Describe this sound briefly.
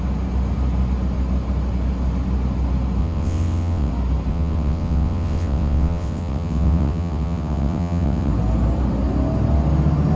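Inside a 2017 Gillig BRT 40-foot transit bus under way: steady low engine and road drone.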